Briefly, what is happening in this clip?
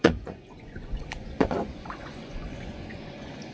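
Kayak paddling on a river: the paddle dips and water trickles and pours off the blade over steadily moving water, with scattered sharp clicks.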